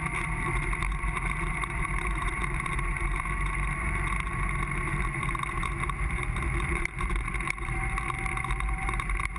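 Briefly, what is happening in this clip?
ATV engine running as the quad pulls away and rides along a dirt trail.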